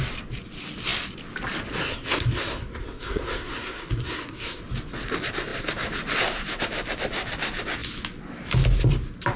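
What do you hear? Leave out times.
A dauber brush scrubbing saddle soap lather into a leather work boot, a steady rubbing hiss in long stretches.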